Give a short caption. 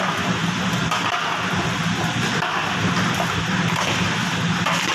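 A spoon clinking and scraping against a metal cooking pot while raw chicken pieces are mixed with spice paste.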